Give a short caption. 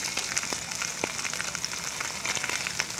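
Pork belly slices sizzling on a hot griddle over a wood-fired camp stove, a dense hiss with scattered pops.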